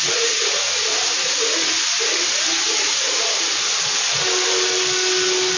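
Crushed bitter gourd and onion frying in mustard oil in a steel kadhai over a gas flame: a steady, even sizzle.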